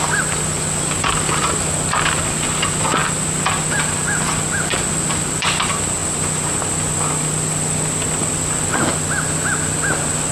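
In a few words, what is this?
rake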